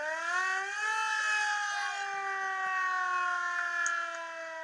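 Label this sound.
siren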